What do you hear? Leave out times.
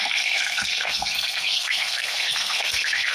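Chilli-flake-coated chicken pieces deep-frying in hot oil in a cast-iron pan: a steady sizzle with many small crackles and pops.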